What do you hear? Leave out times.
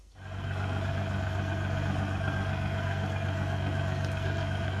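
LS MT235HE compact tractor's diesel engine running steadily while the backhoe digs.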